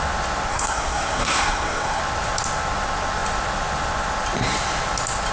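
A computer mouse clicking about five times at uneven intervals, the loudest about one and a half seconds in, over a steady background hum.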